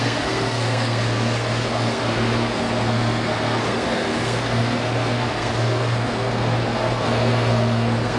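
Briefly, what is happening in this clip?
Ford TW-15 tractor's diesel engine running hard under heavy load while pulling a 7,500 kg sled, a loud, steady drone that holds its pitch.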